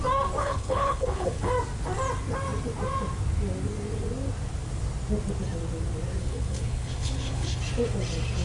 Som gravado ao lado da tela do belo galinheiro de meus avós, na faz. Chiqueirão. É possível escutar algum ruído de automóvel no fundo.
Minas Gerais, Região Sudeste, Brasil